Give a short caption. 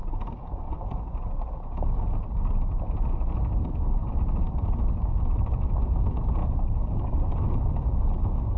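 Golf cart driving along a gravel lane: a steady low rumble of tyres and motion, with frequent creaks and rattles from the cart's body.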